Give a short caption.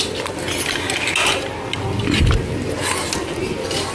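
Plastic clothes hangers clicking and sliding along a clothing rack as garments are pushed aside one by one.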